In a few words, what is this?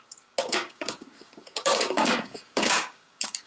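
food processor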